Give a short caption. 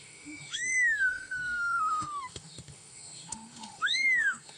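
Newborn kittens, eyes not yet open, mewing.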